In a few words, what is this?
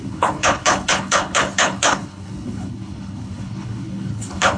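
myna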